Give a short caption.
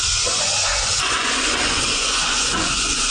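Gas welding torch flame hissing steadily as it heats the joints of steel sofa-frame tubes while filler rod is fed in.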